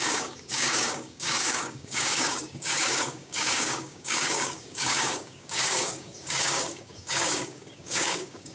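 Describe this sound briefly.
A goat being milked by hand.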